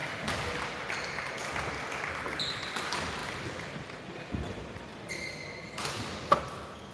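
Sports-hall ambience: a few short squeaks of court shoes on the wooden floor, footsteps and faint background chatter, with one sharp knock about six and a half seconds in.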